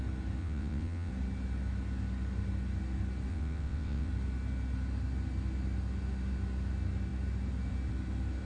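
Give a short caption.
Cabin noise inside a Boeing 757-200 climbing after takeoff: a steady low drone from its Pratt & Whitney engines and the airflow, carrying several steady engine tones.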